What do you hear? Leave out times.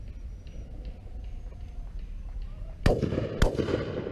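Shotgun shots.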